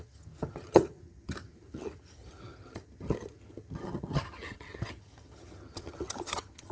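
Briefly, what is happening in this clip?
A small rigid cardboard trading-card box being handled, its lid taken off and put back on.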